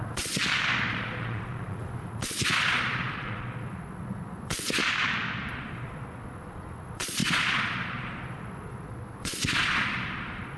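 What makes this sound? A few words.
rifle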